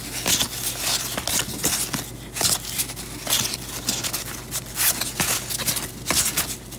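Cardboard 1986 Topps baseball cards being flipped through by hand: short irregular flicks and slides of card against card, several a second.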